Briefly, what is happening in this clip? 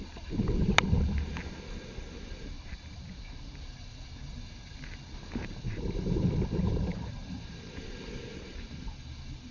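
Scuba divers' exhaled bubbles heard underwater.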